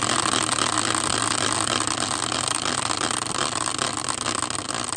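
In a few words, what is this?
prize wheel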